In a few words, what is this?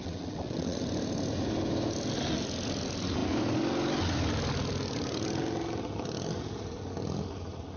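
motorcycle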